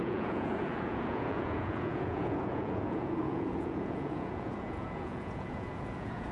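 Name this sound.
jet aircraft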